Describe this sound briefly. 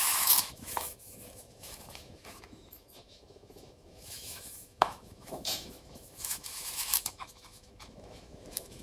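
Stiff cardstock of a pop-up card being handled on a table: papery scrapes and rustles in short bursts as the card is slid, turned and opened and its paper tab pulled, with a few sharp clicks.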